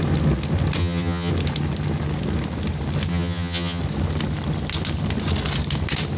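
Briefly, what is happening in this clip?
Irregular crackling, with sharp pops scattered over a low steady rumble.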